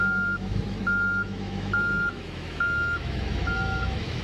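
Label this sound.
backup alarm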